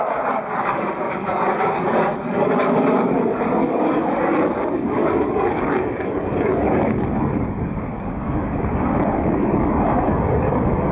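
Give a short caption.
Jet aircraft engines passing in an airshow flypast: a loud continuous rushing noise whose tone slowly sweeps and shifts as the jets go by.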